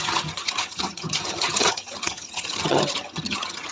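Plastic snack packets of cheese balls crinkling and rustling as they are handled and torn, with a few sharp knocks of juice cartons being set down on a table, the loudest at the start and about three seconds in.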